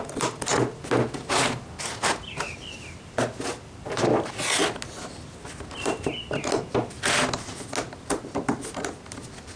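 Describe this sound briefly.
Lead came and glass pieces of a leaded stained-glass panel being pried and pulled apart with pliers: irregular runs of sharp clicks, snaps and crinkles of soft metal and glass.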